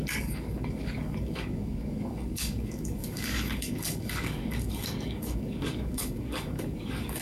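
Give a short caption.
Chewing and biting into a smash burger taco with a crisp fried tortilla shell, with many short crunches throughout.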